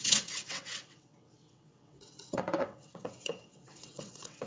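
A few knife strokes chopping purslane on a wooden cutting board, then clinks and knocks as the glass jar is handled and packed with the cut greens.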